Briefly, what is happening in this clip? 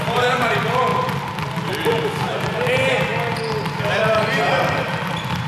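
Many small juggling balls bouncing on a sports-hall floor and being caught, under the chatter of many voices.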